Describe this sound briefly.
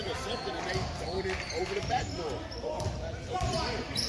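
Basketball game in a gym: a basketball bouncing on the hardwood floor amid indistinct voices of players and spectators, echoing in the large hall.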